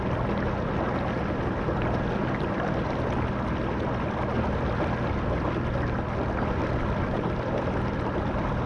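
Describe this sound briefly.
A motorized fishing kayak under way.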